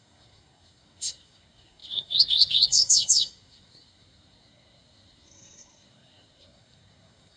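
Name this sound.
seedeater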